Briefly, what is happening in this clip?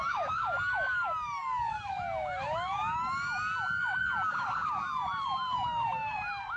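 Several emergency-vehicle sirens sounding together as a line of ambulances, fire engines and police vehicles drives past, slow wails and fast yelps overlapping over the rumble of the vehicles.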